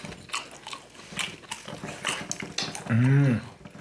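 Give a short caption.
Close-up eating sounds: biting, tearing and chewing grilled rabbit meat, with many short clicky mouth noises throughout.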